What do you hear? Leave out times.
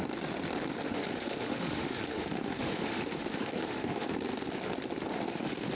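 Many fireworks going off at once: a dense, unbroken crackle of overlapping bangs and pops at a steady loud level, with no pause.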